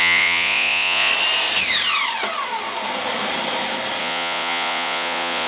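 Makita miter saw motor whining at speed, then released about one and a half seconds in and spinning down with a falling pitch. A steady hiss from the vacuum hooked to the saw's dust port continues after it.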